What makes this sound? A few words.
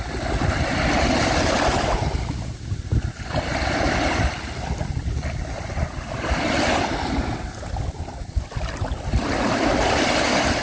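waves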